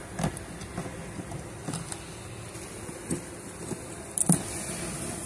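Honeybees buzzing faintly around an open hive, with a few light knocks of wooden frames against the hive box and one sharp knock almost four and a half seconds in.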